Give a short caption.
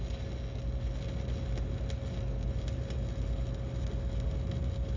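Stick welding with a 1/8-inch 7018 rod at 127 amps: the arc crackles and sizzles.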